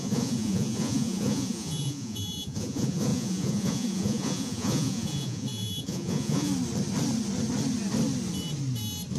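Motorcycle engines revving over and over, pitch rising and falling again and again. A pair of short high tones sounds three times, at even spacing.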